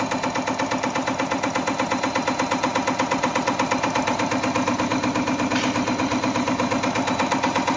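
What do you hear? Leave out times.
ZQYM 6320H EUI/EUP injector test bench running: its drive motor hums steadily while the injector under test fires in a fast, even ticking.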